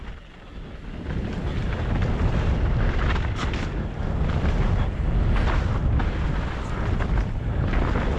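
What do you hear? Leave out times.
Wind buffeting the camera microphone and tyres rolling over a dirt and rock trail as a downhill mountain bike descends at speed.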